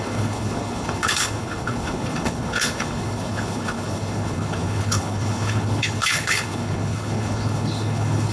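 Small metal clicks and clinks from a throttle body being handled and set against the intake manifold, a few separate clicks with the loudest a quick cluster about six seconds in. A steady low hum runs underneath.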